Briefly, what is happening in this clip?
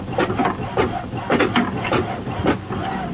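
Epson EcoTank ET-8550 inkjet printer printing a nozzle check pattern.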